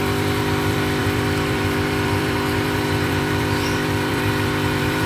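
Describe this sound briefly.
A steady electrical hum, many evenly spaced tones held constant, over a low hiss.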